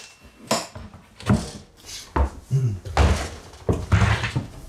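Irregular knocks and clatter from a kitchen being taken apart, about seven or eight loud bangs and rattles in a small room.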